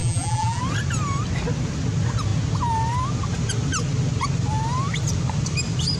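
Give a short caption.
Young long-tailed macaque giving about a dozen short, thin whimpering coo calls, each a quick whistle-like glide that rises or dips, at irregular gaps: the low cry of a hungry infant monkey denied milk during weaning. A steady low rumble runs underneath.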